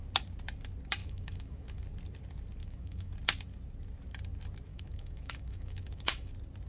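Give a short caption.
Wood fire crackling in a homemade double-combustion fire pit, with irregular sharp pops over a low steady hum.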